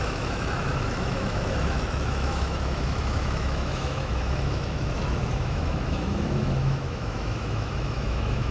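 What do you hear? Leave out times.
A city bus's engine running close by over steady street traffic noise, a constant low rumble.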